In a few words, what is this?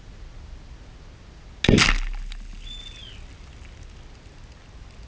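exploding target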